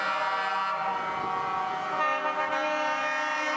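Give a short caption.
Truck air horns sounding continuously, several pitches overlapping in a held chord that shifts a few times as different horns join in or drop out.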